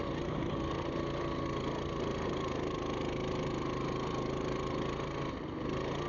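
Coleman CT200U-EX pit bike's small single-cylinder four-stroke engine running hard at a steady, high pitch, held near its top speed under load on a dirt-track climb. It eases off briefly a little before the end, then picks up again.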